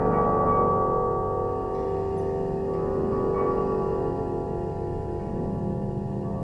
Soundscapes > Other
Text-AeoBert-Pad-06
A homemade elecric aeolian harp set up during a storm in Midlothian Scotland. These are some of the highlights from a 12 hour recording the reflect the violence and strength of the storm we had. The harp was set up on the roof of a shed and bore the brunt of the storm.
strings, dischordant, wind, storm